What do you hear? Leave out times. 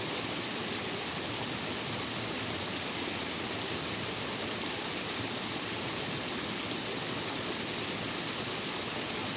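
Running water: a steady, unbroken rush that never changes in level.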